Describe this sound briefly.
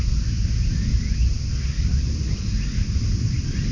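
Summer outdoor ambience: a steady high insect drone with many short, falling chirps repeating through it, over a constant low rumble.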